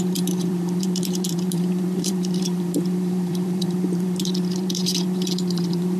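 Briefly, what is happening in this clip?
Scattered small clicks and taps of pliers and small metal tools working on wiring and a circuit board.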